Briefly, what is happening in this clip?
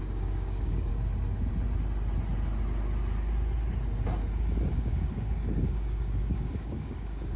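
GMC C7500 service truck's Duramax diesel running steadily to drive the PTO hydraulic pump while the service crane's boom is lowered; a low, even rumble.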